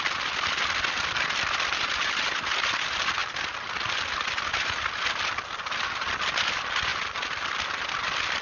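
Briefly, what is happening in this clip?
Motorcycle on the move: a steady rushing noise, strongest in the upper middle, over a low rumble, with no clear engine note standing out.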